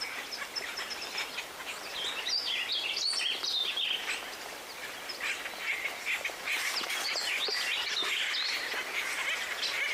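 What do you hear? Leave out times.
Small birds chirping and twittering, many short high calls scattered throughout, over faint outdoor background noise.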